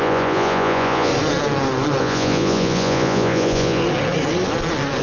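Several two-stroke supercross motorcycles racing, their engines revving up and down over one another in a steady, buzzing mix.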